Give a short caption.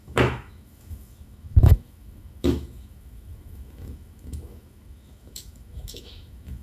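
Plastic Lego bricks being handled and set down on a wooden tabletop: scattered, irregular clicks and clacks.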